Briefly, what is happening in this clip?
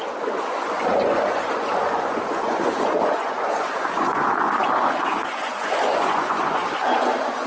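Choppy water splashing and slapping against the hull of a small plastic boat running under an electric trolling motor, with a faint steady hum under the splashing.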